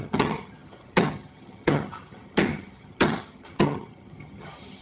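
Plastic frunk trim panel of a Tesla Model Y being pressed and tapped down by hand to snap it onto its clips and alignment pins: six sharp knocks, about two every second and a half.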